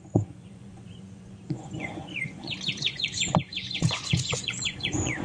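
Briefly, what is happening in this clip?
Fly reel's click-and-pawl drag ratcheting in two runs of rapid, even clicks while a hooked fish is played in, with scattered knocks from handling the rod and line. Birds chirp now and then.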